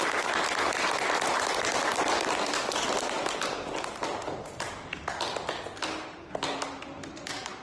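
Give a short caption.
Audience applauding.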